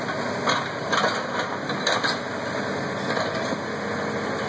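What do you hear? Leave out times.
Komatsu PC75UU-2 mini excavator's diesel engine running steadily while digging.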